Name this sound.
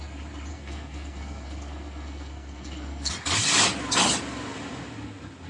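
car engine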